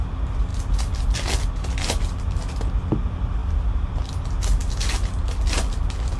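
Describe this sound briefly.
Trading cards being flipped through and slid off a stack by hand.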